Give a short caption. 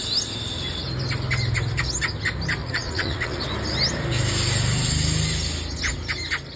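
Caged female sunbird calling: several bouts of rapid, high, thin chirps run together into short trills, with single sliding chirps between them.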